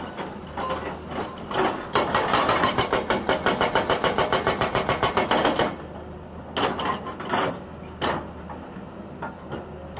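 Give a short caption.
Hydraulic rock breaker on a Tata Hitachi excavator hammering rock with rapid blows.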